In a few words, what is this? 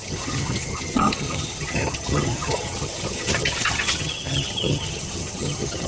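pig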